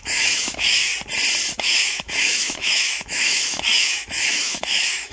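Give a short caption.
Hand pump inflating a large vinyl inflatable duck.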